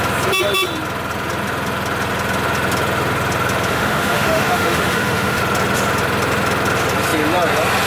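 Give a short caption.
Auto-rickshaw (tuk-tuk) engine running steadily while under way, heard from inside the open cab.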